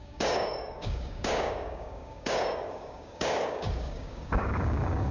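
Steel gong targets being hit in quick succession, roughly once a second, each strike a sharp clang that rings on and fades before the next.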